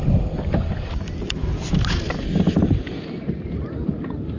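Handling noise aboard a plastic fishing kayak: scattered knocks and clicks of hull and gear as the angler shifts about, over a low wind rumble on the microphone.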